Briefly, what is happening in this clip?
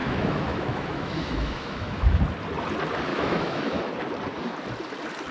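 Small waves lapping and washing against shoreline rocks, with wind buffeting the microphone in gusts.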